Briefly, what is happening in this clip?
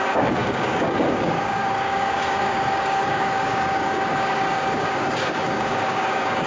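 Side-loading rubbish truck's engine and hydraulic compactor running as the packer arm sweeps bags round the hopper.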